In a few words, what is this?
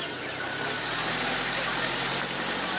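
truck engine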